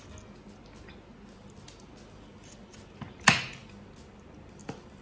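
A kitchen knife knocking against a bamboo cutting board while cutting up raw chicken: a few short sharp knocks, the loudest about three and a half seconds in and two smaller ones near the end.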